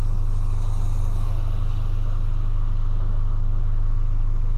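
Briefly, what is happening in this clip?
A 2008 Volkswagen Polo sedan's 1.6 four-cylinder engine running steadily at low revs, heard from inside the cabin as a loud, even low hum.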